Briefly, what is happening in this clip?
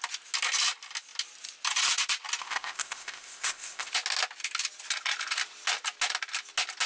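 Irregular metallic clicks, clinks and rattles of hands handling small hard parts inside a scooter's under-seat storage compartment.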